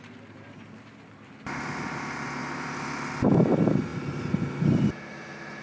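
An engine running with a steady hum that cuts in abruptly about one and a half seconds in, with loud irregular low rumbles over it for a second or two in the middle.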